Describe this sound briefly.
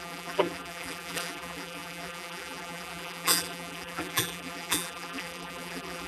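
Metal spoon clinking against a small glass bowl as rice is scooped up, about six short clinks.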